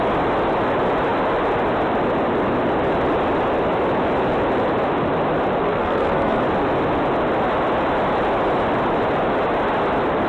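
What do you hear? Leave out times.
Steady, loud rush of motor, propeller and airflow noise from a 1400 mm radio-controlled L-4 Grasshopper model in flight, heard up close from a camera riding on the plane.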